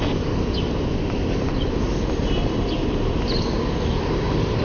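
Steady low rumble of city street ambience, with a faint thin high whine for about a second and a half midway.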